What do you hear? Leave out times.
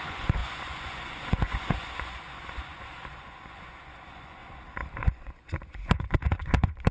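Airflow rushing over the microphone of a camera mounted on a flying hang glider, with gusty buffeting thumps that swell and ease.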